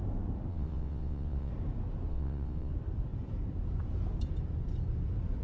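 Steady low rumble of wind buffeting the camera microphone, with a couple of faint clicks about four and a half seconds in.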